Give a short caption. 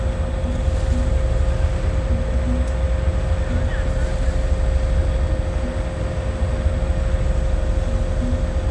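Large ferry's engines running, a steady low rumble with a constant hum, with wind buffeting the microphone.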